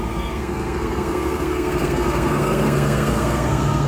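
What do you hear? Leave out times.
Convoy of diesel tractors driving past close by, their engines rumbling steadily and growing louder.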